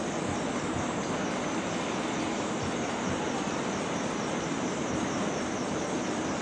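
Steady city street noise: a continuous hum of traffic and crowd with no distinct single sound standing out.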